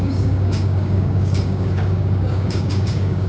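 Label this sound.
laptop keyboard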